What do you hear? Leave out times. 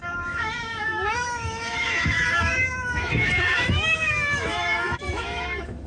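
Several house cats meowing at once, many overlapping, wavering calls, as the hungry cats crowd round for food.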